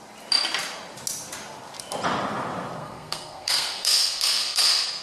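Sharp metallic taps and clicks, each with a short ringing tail, from handling the compression tester gauge: a couple spaced out early, then five in quick succession near the end, with a brief scrape about two seconds in.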